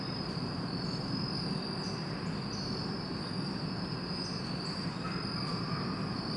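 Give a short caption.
A chorus of insects trilling steadily at one high pitch, over a low, even rumble.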